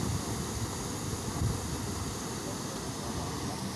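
Fountain jet spraying up and splashing back into a pond: a steady hiss of falling water, with a couple of brief low bumps near the start and about one and a half seconds in.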